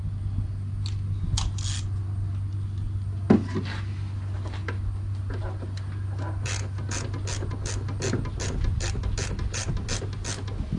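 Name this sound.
ratchet wrench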